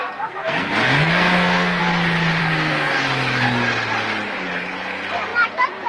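A loud engine sweeps in about half a second in and passes close by, its low pitch rising quickly and then slowly falling as it goes, with heavy rushing noise over it.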